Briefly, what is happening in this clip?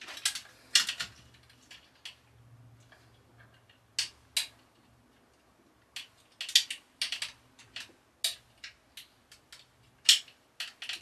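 Hard plastic parts of a Transformers Studio Series Devastator figure clicking and clacking as they are handled and small fill-in pieces are pegged into their slots. The clicks come in irregular bursts separated by short pauses.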